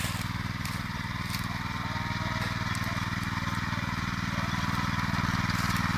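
Small single-cylinder engine of a Datsu motor tiller (rotary cultivator) running steadily, gradually growing louder.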